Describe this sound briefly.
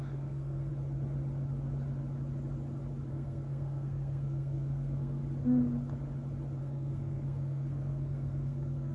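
A steady low hum from a household machine.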